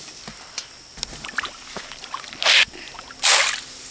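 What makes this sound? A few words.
feed pellets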